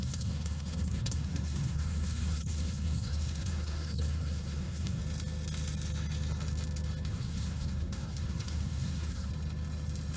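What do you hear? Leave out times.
Stick welding arc from a Deko welder crackling and sizzling steadily as the rod burns into old, rusty steel, over a steady low hum.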